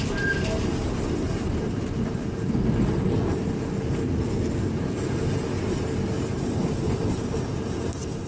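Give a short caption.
Vintage tram running on rails, heard from the driver's front platform.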